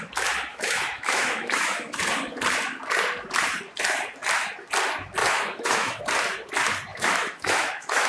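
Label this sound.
audience clapping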